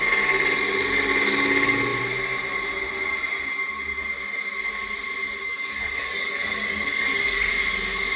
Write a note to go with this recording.
Dual contact microphone recording of a street light pole. Trolleybus electricity lines are also hanging attached to this pole. Resonating hum and traffic noises are heard, as well as clattering noise from a trolleybus passing by.